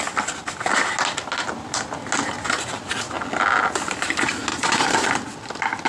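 Thin clear plastic packaging tray crinkling and clicking as trading cards are worked loose from it by hand: irregular small clicks and rustles.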